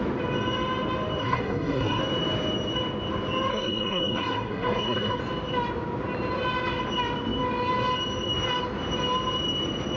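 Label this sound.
freight train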